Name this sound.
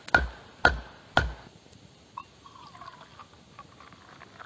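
wood chopping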